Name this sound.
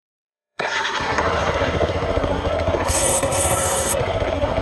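motorcycle engine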